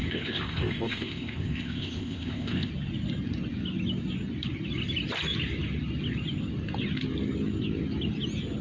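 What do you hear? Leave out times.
Steady low rumble of wind on the microphone.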